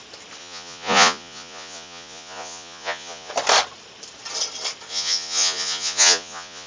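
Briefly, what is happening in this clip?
Scattered metal clanks and knocks as guards and fittings are handled and lifted off a Robland X-31 combination woodworking machine. They come at irregular intervals.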